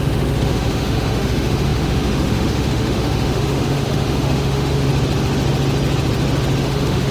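Helicopter in flight, heard from inside the cabin: the engine and rotor make a steady, loud low drone with a constant rushing noise over it.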